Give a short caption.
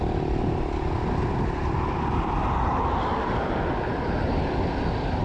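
Wind buffeting the microphone of a handlebar camera on a moving bicycle.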